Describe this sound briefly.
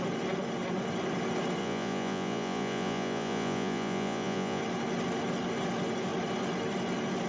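Milling machine running a milling cutter through the cast housing of a mower conditioner gearbox, machining out the broken bearing support down to a flat bottom. It makes a steady cutting noise over a constant hum.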